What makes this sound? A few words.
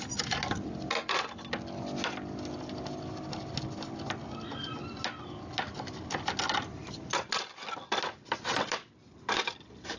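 running water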